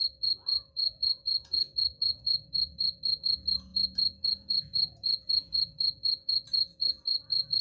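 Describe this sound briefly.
Cricket chirping.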